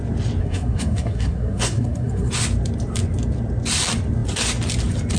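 Chicken drumette being pressed and rolled by hand in crushed Flamin' Hot Cheetos crumbs on a paper plate: faint crunching and rustling of the crumbs, with a few louder crunches between about one and four seconds in.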